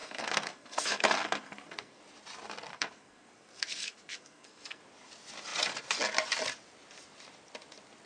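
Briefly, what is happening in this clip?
A kitten scrabbling and rolling around inside a candy bowl, its claws scratching the bowl and wrapped candy rustling and crinkling, in irregular bursts with short quiet gaps.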